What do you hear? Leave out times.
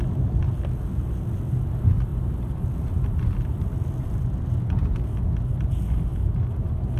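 Steady low rumble of road and engine noise inside a car cruising at expressway speed.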